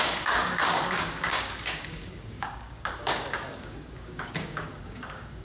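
Table tennis ball clicking off paddles and table in a rally, about three hits a second, which ends about two seconds in; after that, a few scattered, fainter taps of the ball.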